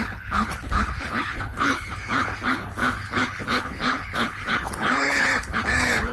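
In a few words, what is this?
waterfowl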